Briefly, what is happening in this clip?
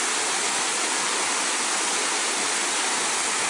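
Water of a mountain stream pouring and splashing over limestone cascade steps.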